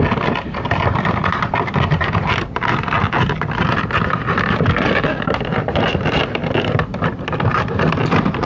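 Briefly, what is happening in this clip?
A Funko Pop vinyl figure's cardboard box being opened and handled: irregular scratching, scraping and rustling of cardboard with small clicks, and a little crinkling.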